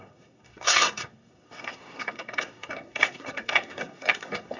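Hand ratchet wrench clicking through a steady series of short strokes, about two a second, with a louder clatter of tool handling about half a second in.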